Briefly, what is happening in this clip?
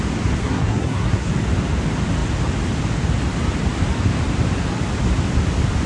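Wind buffeting the microphone over the steady wash of ocean surf.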